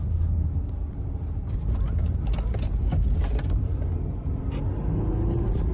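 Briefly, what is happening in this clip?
Car driving fast over rough snowy ground, heard from inside the cabin: a steady low engine and tyre rumble, with several sharp knocks and rattles as the vehicle bumps along.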